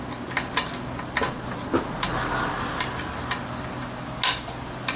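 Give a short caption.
A power ratchet runs in four bursts, driving bolts down into a transmission mounting plate.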